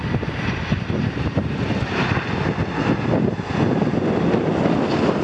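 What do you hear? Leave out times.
Engines of a Boeing 747-400 freighter landing: a steady jet roar with a high whine that slowly falls in pitch.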